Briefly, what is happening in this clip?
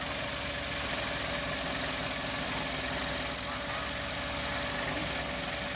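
Matbro telehandler's diesel engine running steadily as its arm lowers a heavy log onto a mobile sawmill's bed.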